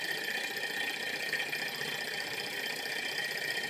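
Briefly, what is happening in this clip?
Small model Stirling engine running fast: a steady whirr with a rapid, even clatter from its piston and flywheel.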